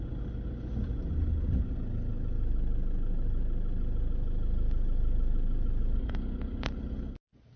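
A low, steady outdoor rumble that grows louder about two seconds in and eases near the end, with two sharp clicks just before it stops.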